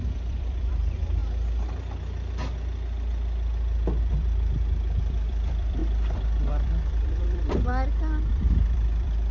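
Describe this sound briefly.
Mahindra Scorpio SUV's diesel engine running at low speed with a steady low rumble as the vehicle is driven slowly, with a few sharp clicks and people's voices over it.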